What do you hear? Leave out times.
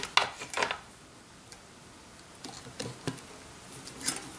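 Sequin braid being handled and pressed onto a mask by hand, giving short crackling clicks and rustles in two bunches.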